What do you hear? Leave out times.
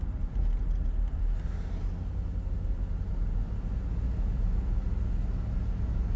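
Steady low drone of a 1976 Chevrolet Camaro's engine and tyres heard from inside the cabin while driving, the engine running smoothly with no odd noises.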